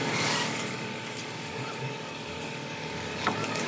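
A few sharp metallic clicks and taps as a screwdriver is worked against a truck's drum-brake anchor bracket, over a steady mechanical hum.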